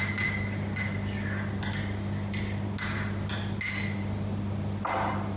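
A metal teaspoon clinks against a small cup as the made-up instant coffee is scraped out into the mixing bowl. There are several sharp clinks with a brief ring, the loudest near the end, over a faint steady hum.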